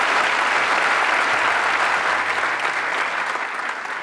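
Audience applauding: many people clapping at once in a dense, even patter that eases off slightly near the end.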